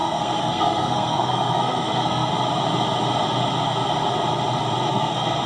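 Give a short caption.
Steady rushing noise of ocean surf and wind, even throughout with no separate events.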